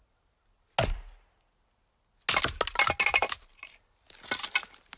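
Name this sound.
impacts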